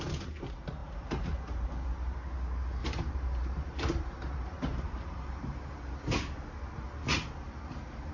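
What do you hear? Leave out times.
A sharp click.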